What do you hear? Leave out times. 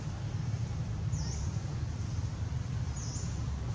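Outdoor ambience.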